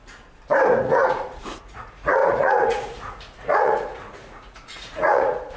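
A Belgian Malinois barking: about seven loud barks, two quick pairs followed by single barks spaced a second or more apart.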